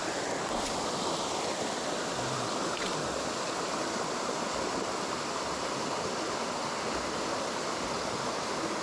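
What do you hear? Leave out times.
Steady rush of a rainforest creek running over a shallow riffle of rapids.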